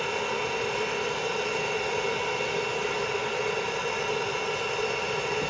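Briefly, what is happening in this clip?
Pet hair dryer blowing steadily at close range: a constant rush of air with a steady hum.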